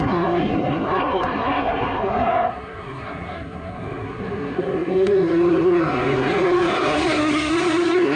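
Superbike racing motorcycle engines at high revs, their pitch climbing as they accelerate. The sound drops sharply a third of the way in, then builds again as a bike comes closer, its pitch dipping and rising again near the end.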